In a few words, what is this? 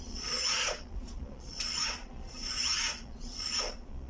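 hydraulic pump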